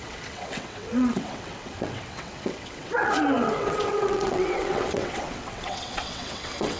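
A dog whining: one drawn-out, wavering call about three seconds in, lasting about two seconds, with a shorter faint one before it, amid a few soft clicks.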